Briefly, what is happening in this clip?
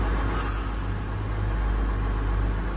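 Steady engine-room machinery hum.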